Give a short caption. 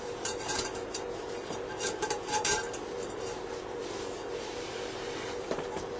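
Cast-iron Dutch oven and lid being handled while oil is wiped on with a paper towel: scattered clinks and knocks of the pot and lid, with a few brief rubbing scrapes.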